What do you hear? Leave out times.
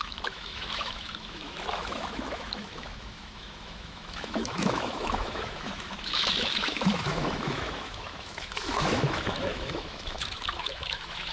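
Water splashing and trickling around a sea kayak as the paddle dips in, with shallow sea water lapping against rocks.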